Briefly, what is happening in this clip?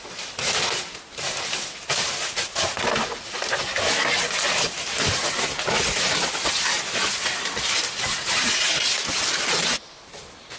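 Dense crackling and rustling of dry leaves and undergrowth as a long bamboo pole is hauled through the forest.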